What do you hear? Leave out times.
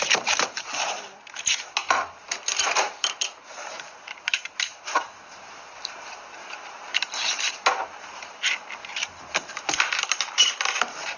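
Paper sheets rustling and shuffling as a stack is handled on a desk.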